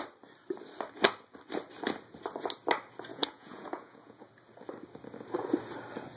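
A dog pawing and nosing at a wooden treat-puzzle toy: a handful of sharp, irregular clicks and knocks from the wooden pegs and board, then softer scraping and rustling near the end as the toy is shoved about.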